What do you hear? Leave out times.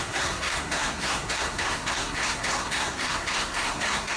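The freshly rebuilt four-cylinder flathead engine of a 1924 Ford Model T, just caught on its first start and running steadily with an even beat of firing pulses.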